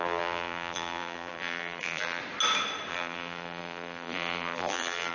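Cutlery clinking against dishes: a handful of sharp, irregular clinks, some with a short ring, and a few longer clattering scrapes after the middle.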